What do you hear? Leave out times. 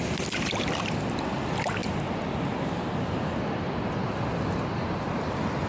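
Water splashing as a caught pike is released from a hand into shallow water and swims off.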